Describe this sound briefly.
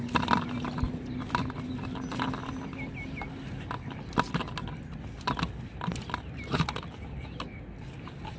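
Outdoor ambience by a pond, with scattered sharp clicks and taps and a few faint chirps.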